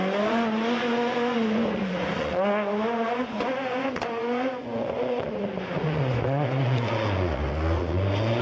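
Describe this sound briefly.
Rally car engines revving hard, their pitch climbing and falling again and again with throttle and gear changes.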